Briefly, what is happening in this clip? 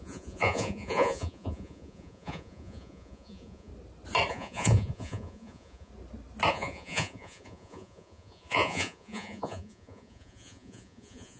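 Kitchen knife cutting thick aloe vera leaves on a wooden cutting board: about seven separate sharp cuts and knocks of the blade on the board, spaced irregularly.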